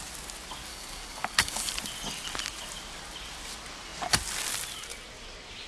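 Outdoor rural ambience with scattered short knocks and steps, two sharper knocks about a second and a half and four and a half seconds in, over a faint steady hiss.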